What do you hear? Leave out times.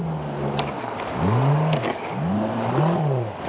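Outboard motor of a PVC water-jet boat revving up and down over and over, its pitch climbing and dropping in short swells.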